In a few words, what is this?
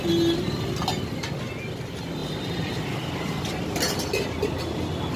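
vehicle horn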